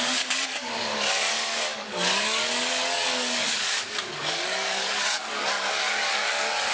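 Four-wheel-drive tuff truck's engine revving hard as the truck is driven over dirt mounds. Its pitch climbs, then dips sharply twice, about two and four seconds in, before holding fairly steady.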